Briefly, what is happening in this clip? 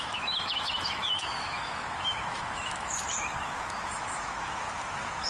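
Birds chirping and singing in short repeated phrases over a steady outdoor hiss.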